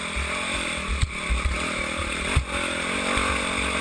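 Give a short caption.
Dirt bike engine revving up and down as the throttle opens and closes over a rough trail, with gusty rumble and sharp knocks from the bumps picked up by the helmet-mounted microphone.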